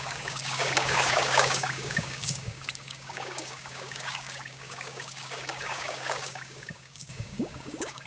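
Shallow river water splashing and trickling in uneven bursts, over a low steady hum.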